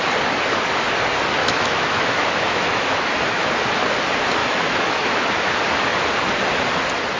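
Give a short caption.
A steady, even hiss.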